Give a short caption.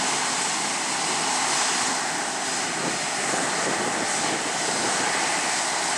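Boeing 787's Rolls-Royce Trent 1000 turbofans running at taxi thrust.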